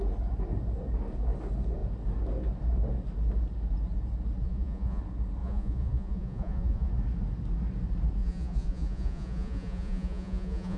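Cable-hauled Great Orme Tramway tramcar running on its rails, a steady low rumble.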